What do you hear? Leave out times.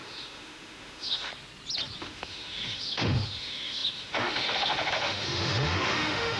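Birds chirping.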